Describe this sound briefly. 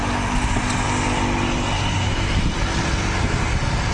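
A motor engine running with a steady drone.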